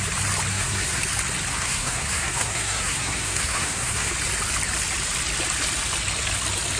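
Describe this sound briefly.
Small rock waterfall splashing steadily into a backyard koi pond, with a low steady hum underneath.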